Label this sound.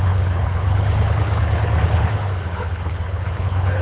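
car engine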